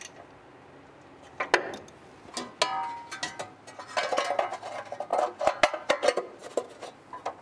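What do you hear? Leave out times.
Mechanical tool work on a car: long runs of quick, irregular, sharp clicks and taps.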